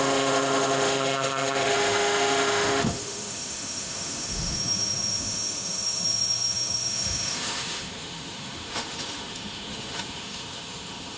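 Driven vibro knife on a Genesis cutting table running with a steady pitched hum, which cuts off abruptly with a click about two and a half seconds in. A steady high whine from the machine continues until a little past halfway, then stops, leaving a lower background with a few faint clicks.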